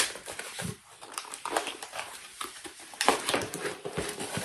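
Packaging of a parcel of vinyl records being handled and unpacked: irregular rustles, scrapes and light knocks.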